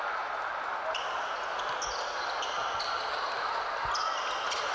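Futsal play on an indoor court: shoes squeaking on the court floor again and again, and the ball thudding twice, about two and four seconds in, over a steady crowd murmur.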